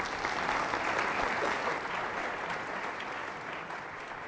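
Audience applauding at the end of a lecture, a dense steady clapping that starts suddenly and slowly dies away toward the end.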